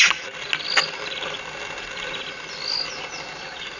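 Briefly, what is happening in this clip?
Bushveld ambience.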